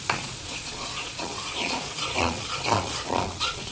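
Minced garlic sizzling in melted butter in a pan as a metal spoon stirs it, with a couple of sharp clicks of the spoon against the pan near the start. Intermittent low, voice-like pitched sounds come through the sizzle in the middle.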